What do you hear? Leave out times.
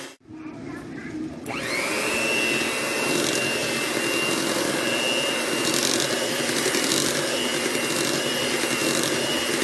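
Kenwood electric hand mixer running, its beaters churning a stiff, crumbly cheese-bar batter.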